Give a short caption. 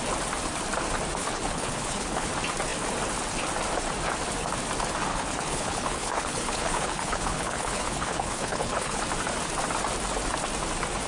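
Steady rain on window glass: an even hiss sprinkled with many small sharp ticks.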